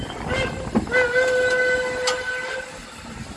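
Steam locomotive whistle sounding one steady note: a blast that ends just after the start, then after a short gap a longer blast of about a second and a half.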